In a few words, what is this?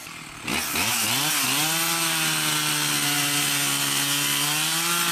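power tool engine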